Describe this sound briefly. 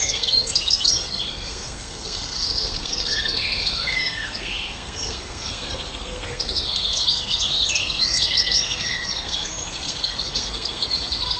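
Birds singing in the countryside: many quick, high chirps and trills overlapping without a break, faint, over a weak low rumble.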